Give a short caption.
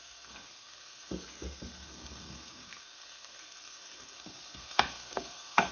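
Chopped onion sizzling in hot vegetable oil in a skillet: a steady hiss, with scattered sharp clicks and knocks of a wooden spatula and the onions against the pan.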